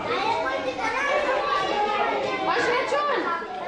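Many children talking and calling out at once, an unbroken hubbub of young voices overlapping with no single speaker standing out.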